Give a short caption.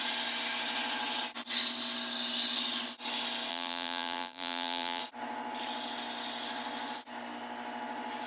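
Wood lathe running with a steady motor hum while sandpaper is held against a small spinning wooden knob, giving a hiss that comes and goes in stretches. The sound drops out briefly several times.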